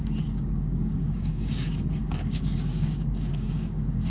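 Baseball trading cards sliding and rubbing against one another as they are flipped through by hand: a few short, soft swishes over a steady low hum.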